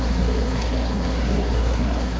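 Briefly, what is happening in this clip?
Steady low background hum with a few faint steady tones over it, unchanging throughout; no sound from the canvas tilting is heard.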